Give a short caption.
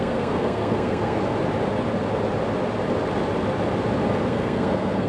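Boeing 737 jet engine noise during an engine start: a steady rush as the starter slowly turns one engine up while the other engine is already running.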